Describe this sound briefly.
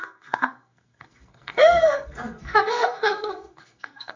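A person laughing with a toothbrush in the mouth, in two bouts.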